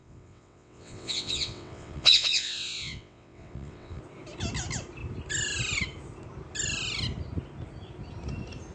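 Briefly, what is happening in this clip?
Indian ringneck parakeets squawking.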